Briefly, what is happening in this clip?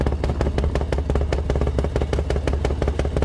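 Rail speeder's small engine running steadily as it travels along the track, a fast even putter of firing strokes with no change in speed.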